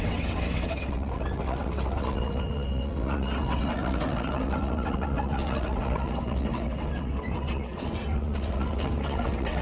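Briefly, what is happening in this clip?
Diesel engines of a bulldozer and dump trucks working, a steady low engine drone under dense mechanical noise.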